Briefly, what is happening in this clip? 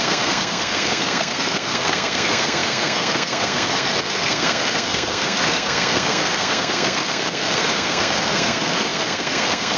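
Rain falling steadily on bamboo forest and a thatched hut: a loud, even hiss with no let-up.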